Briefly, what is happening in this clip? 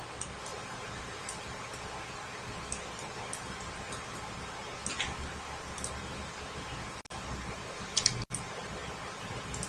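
Computer mouse clicking now and then, about ten short, sharp clicks spaced irregularly as surfaces are picked, over a faint steady low hum.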